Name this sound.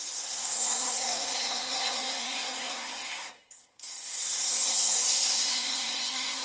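wood lathe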